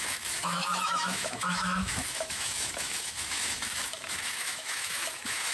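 Swishing and scratching strokes of a stiff grass-stalk hand broom sweeping bare earth and dry leaves. About a second in, a bird gives two quick runs of short pitched calls.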